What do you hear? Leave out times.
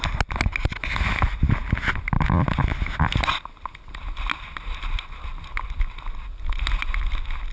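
Muffled rustling, bumping and crunching from a GoPro mounted on a dog's back as the dog moves through snow, heard through the camera housing.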